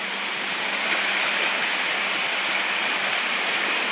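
Small waves lapping and washing at the edge of a sandy shore: a steady wash of water that grows slightly louder about a second in.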